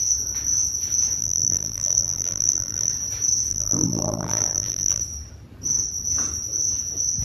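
A steady, high-pitched insect trill that runs without pause except for a brief break about five and a half seconds in. A faint, muffled voice is heard about four seconds in.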